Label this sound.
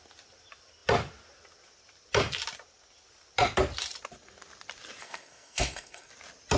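chopping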